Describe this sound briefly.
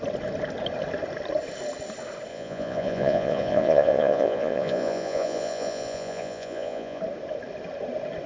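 Scuba diver breathing underwater through a regulator: a short hiss on each inhalation.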